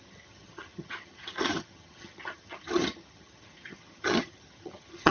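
Red wine being tasted: three short slurps as air is drawn through a mouthful of wine, then a sharp knock near the end as the wine glass is set down on a cardboard box, the loudest sound.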